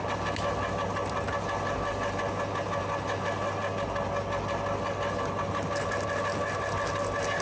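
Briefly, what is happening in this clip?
Topshak WS1 electric garden shredder running with nothing fed in yet.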